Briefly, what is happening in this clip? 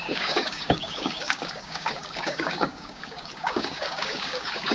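Small waves lapping and splashing faintly among shoreline rocks, irregular and soft.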